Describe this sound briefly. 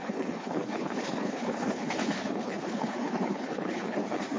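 Passenger train running at speed, heard from on board: a steady rumble of wheels on rails with occasional sharper clacks.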